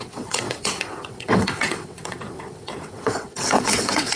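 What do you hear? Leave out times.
Scattered small clicks and taps as little plastic toy pieces are handled and set on a shelf.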